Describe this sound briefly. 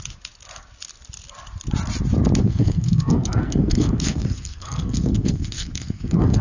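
Birch bark strips being worked by hand as they are threaded through the woven loops: small crisp clicks and crackles of the bark.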